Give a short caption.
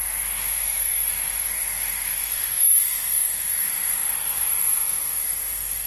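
Steam locomotive standing with a steady hiss of steam.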